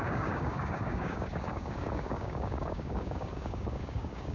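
Wind buffeting the microphone aboard a boat under way at sea, a steady rushing noise.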